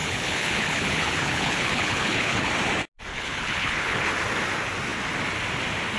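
Ocean surf washing onto a sandy beach, a steady rush of waves. The sound cuts out completely for an instant about three seconds in.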